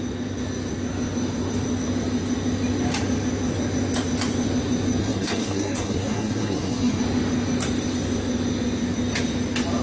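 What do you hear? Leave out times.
Steady hum of a running two-layer cast stretch film extrusion line, with a strong low droning tone and about a dozen sharp clicks scattered at irregular intervals.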